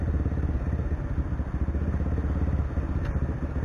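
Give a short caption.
Bajaj Pulsar 180 rebuilt to 220, its single-cylinder engine running through an SC Project aftermarket exhaust while the bike is ridden, with a heavy, steady low rumble on the microphone.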